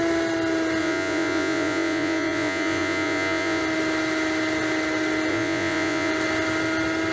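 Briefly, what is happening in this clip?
Honda Magna V4 motorcycle engine droning at steady highway cruise, a constant whine over wind rush.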